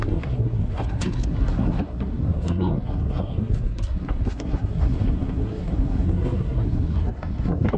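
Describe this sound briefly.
Wind buffeting the microphone on an open boat at sea, a loud steady rumble, with scattered sharp knocks and clicks.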